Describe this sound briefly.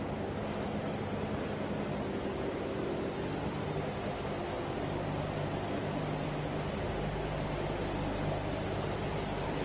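Steady, loud drone of a running calcium carbonate ball mill plant: the electric motors and grinding and classifying machinery hum with several steady low tones over a broad noise.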